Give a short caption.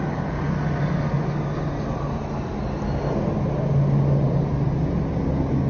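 Buddha Air ATR 72-500's twin Pratt & Whitney PW127 turboprops at takeoff power: a low propeller drone that grows steadily louder as the aircraft departs and climbs out.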